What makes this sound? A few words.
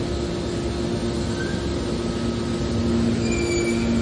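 metal baler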